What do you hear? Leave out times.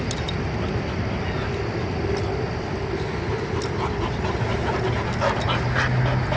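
Several dogs at rough play, panting and making brief vocal sounds, over a steady low hum.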